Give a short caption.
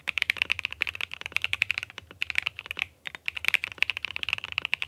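Typing on a Monsgeek M5 aluminum full-size mechanical keyboard fitted with Akko V3 Cream Yellow Pro linear switches, tall-profile Cinnamoroll OPI PBT keycaps, a polycarbonate plate and the tape mod. It gives a rapid run of poppy key clacks.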